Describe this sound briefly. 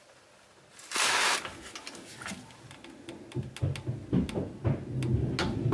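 Click-type torque wrench and socket being handled on a rear differential drain plug after it has been torqued.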